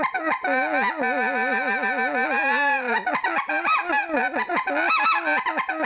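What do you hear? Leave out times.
Mania Zefir micro-diameter goose call blown in an imitation of greater white-fronted geese.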